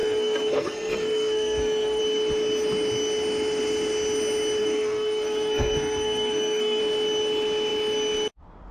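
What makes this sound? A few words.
vacuum cleaner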